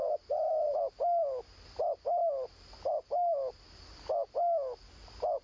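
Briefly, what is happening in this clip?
Spotted doves cooing.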